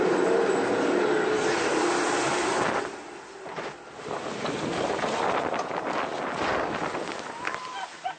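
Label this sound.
log flume ride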